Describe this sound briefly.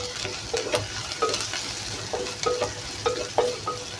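Wooden spatula stirring shallots, garlic and curry leaves frying in oil in a clay pot, with frequent sharp knocks of the spatula against the pot.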